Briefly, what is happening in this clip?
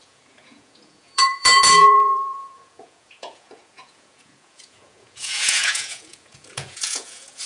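Glass bowls clinking as a ground nut mixture is poured and tapped from a small glass bowl into a large one.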